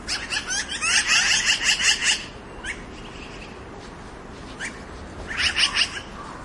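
Black-billed magpie calling: a rapid run of chattering notes about half a second in, lasting about two seconds, then a couple of single calls and a second, shorter chattering run about five and a half seconds in.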